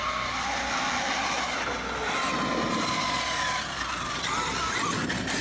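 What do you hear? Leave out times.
Traxxas X-Maxx monster truck running on asphalt, driven by a 4985 1650kv brushless motor on a Hobbywing Max 6 ESC. Its motor and gear whine rises and falls with the throttle, and the drivetrain and tyre noise swells and fades as it speeds toward and away.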